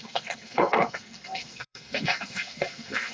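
Scattered clicks and knocks of kitchen utensils: long chopsticks against a wok and a plastic container being handled. The loudest knock comes about a second in.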